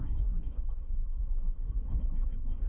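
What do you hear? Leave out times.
Vehicle driving on a dirt road.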